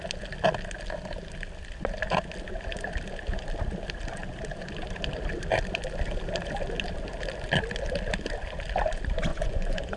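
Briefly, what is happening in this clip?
Underwater ambience heard through a submerged camera: a steady muffled watery wash with scattered sharp clicks and pops.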